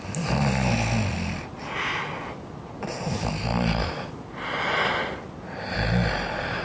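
A person's voice making low, rasping, snoring-like breaths, about five of them, each lasting half a second to a second.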